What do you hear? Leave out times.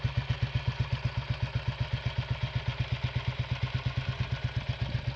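Freshly rebuilt Royal Enfield Bullet 500's single-cylinder four-stroke engine idling with an even, regular beat.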